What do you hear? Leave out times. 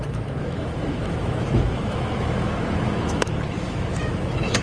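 Street traffic.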